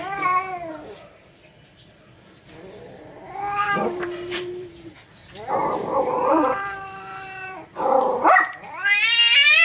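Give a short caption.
Domestic cat caterwauling at another cat in an aggressive face-off: about nine long, drawn-out yowls that rise and fall in pitch.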